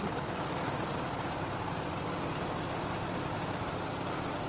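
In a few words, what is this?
tractor engine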